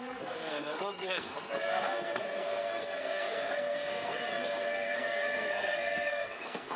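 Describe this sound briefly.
Rolling noise and wheel clatter of a moving train, heard from its open doorway.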